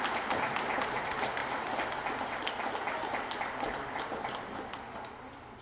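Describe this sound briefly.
Audience applauding.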